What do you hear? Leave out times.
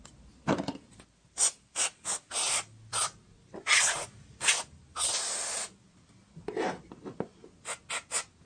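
Aerosol spray can sprayed through a thin straw nozzle onto a rusted revolver, in many short hissing bursts with a few longer ones, soaking the rusted parts.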